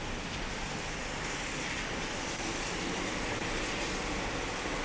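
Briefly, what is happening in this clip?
City traffic driving past on a rain-wet avenue, tyres hissing on the wet road in swells as cars go by.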